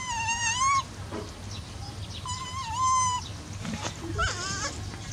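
Baby monkey giving faint, drawn-out, wavering cries: two about a second long, then a shorter, higher one about four seconds in.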